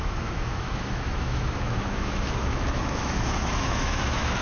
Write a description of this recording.
Standing in front of Patati Patata